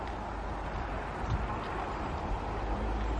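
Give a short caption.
Wind rumbling on the microphone of a handheld camera outdoors.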